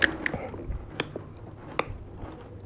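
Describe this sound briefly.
Crisp, hollow panipuri shells cracking and crunching as fingers punch holes in them and mouths chew them.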